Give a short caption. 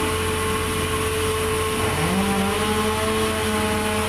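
Large vertical band sawmill running and cutting a log: a loud steady machine hum whose pitch dips and recovers again and again, with stretches where it holds steady.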